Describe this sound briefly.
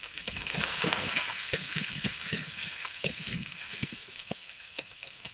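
Chopped vegetables, eggplant among them, frying in hot oil in a large wok (kadai): a steady sizzle with scattered scrapes and taps of a metal spatula as they are stirred to brown.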